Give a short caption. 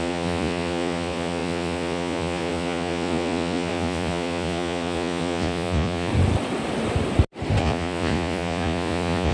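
A muddy river rushing steadily, an even full water noise.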